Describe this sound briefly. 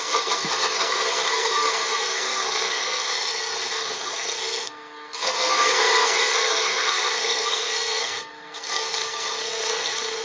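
A turning tool cutting into a spinning segmented wood bowl blank on a lathe: a steady rasping cut while the outside of the bowl is roughed to shape.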